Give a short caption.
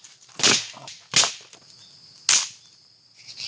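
Dry sticks snapped by hand for campfire kindling: a series of sharp, separate cracks.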